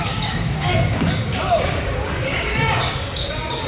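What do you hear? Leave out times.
Basketball bouncing on a hardwood gym floor during play, with players and spectators calling out over it, the sounds carrying in the large gym.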